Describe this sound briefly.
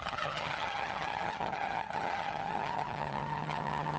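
Drift car engines revving hard, their pitch rising and falling over and over, with tyres squealing and skidding sideways through a close tandem drift, heard from inside the chase car's cabin.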